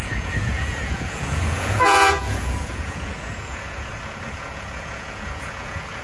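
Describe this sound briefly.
Big-rig dump trucks rolling past with their diesel engines running while the drivers sound their air horns.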